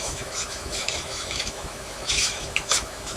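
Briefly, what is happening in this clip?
Playing cards handled and shifted between the hands.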